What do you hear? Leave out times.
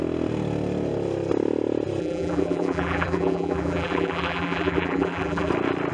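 ATV engine running under way, its pitch rising and falling as the throttle is opened and eased off, with occasional clatter as the machine bounces over rough ground.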